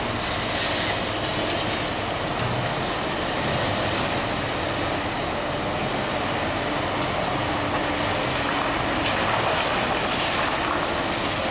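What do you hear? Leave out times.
Several heavy tracked demolition excavators working at once, engines and hydraulics running under load, with crunching and clanking of broken concrete and steel rebar as the buckets dig.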